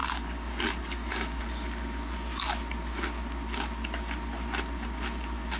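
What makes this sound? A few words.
chewing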